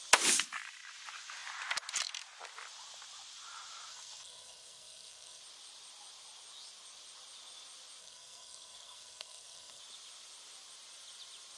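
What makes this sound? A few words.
gunshot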